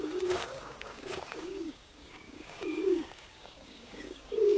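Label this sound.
pigeon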